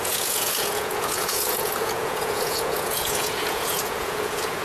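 Crisp crackling and crunching of a thin roasted seaweed snack being bitten and chewed, thickest in the first two seconds and then thinning to scattered crackles. A faint steady hum sits underneath.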